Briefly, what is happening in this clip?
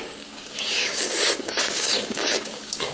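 Beef intestines sizzling on an electric tabletop grill plate, a steady hiss with sharp pops and clicks of chopsticks on the plate.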